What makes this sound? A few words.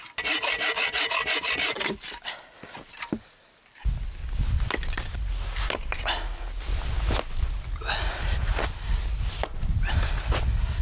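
hand saw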